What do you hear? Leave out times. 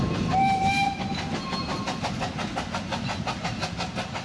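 Narrow-gauge steam train running.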